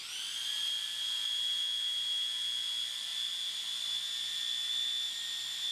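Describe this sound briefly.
Small electric food processor motor running in pulses, its blade grinding dried lavender buds.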